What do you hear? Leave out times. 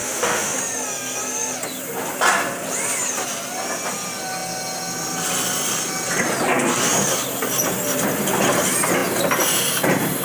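A Crown stand-up reach truck at work raising a pallet into high racking: its electric motors and hydraulic lift whine and waver in pitch, with mechanical knocks from the mast and forks.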